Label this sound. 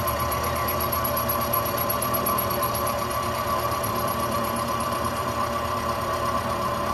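milling machine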